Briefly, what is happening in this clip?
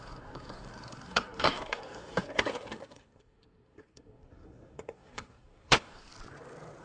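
Skateboard wheels rolling on pavement.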